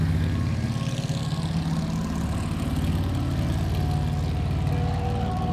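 Road traffic on the dam's two-lane road, with a vehicle passing about a second in, over a constant fluttering rumble of wind on the microphone.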